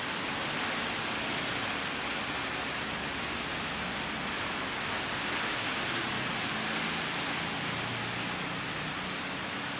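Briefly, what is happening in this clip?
Heavy rain falling steadily, an even hiss.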